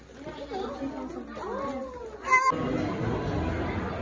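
Young children's voices babbling and chattering, with a short, loud, high-pitched squeal about two and a half seconds in. Then the sound cuts abruptly to the steady hubbub of voices in a busy restaurant.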